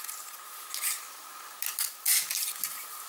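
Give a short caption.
Handheld craft flower punch clicking as it cuts flowers out of paper.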